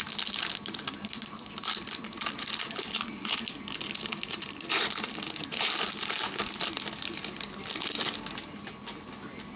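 Foil trading-card pack wrapper being torn open and crinkled by hand, a run of crackling rustles. It is loudest about halfway through and dies down near the end.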